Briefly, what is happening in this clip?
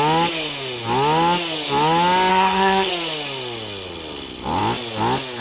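Small 23cc two-stroke brush cutter engine running and being revved on the throttle.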